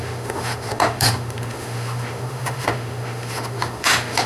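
Hard plastic case panels of a Sunvell T95k Pro Android TV box clicking and scraping as a thin pry tool works at their snap-fit seams, with sharp clicks about a second in and again near the end.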